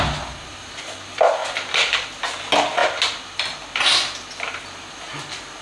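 A string of sharp knocks and clicks of kitchen handling, with a short rustle in the middle, as a mixer grinder is set up on the counter and its power cord is uncoiled. The grinder is not running.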